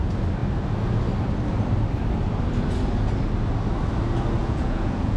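Busy city street ambience: a steady rumble of motor traffic.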